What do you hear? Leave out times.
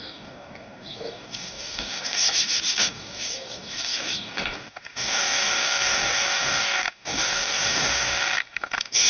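Sandpaper rubbed in quick strokes over a carved wooden lure body.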